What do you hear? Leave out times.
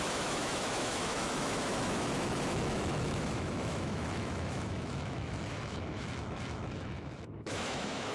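Ballistic missile's rocket motor firing at lift-off from a rail-car launcher.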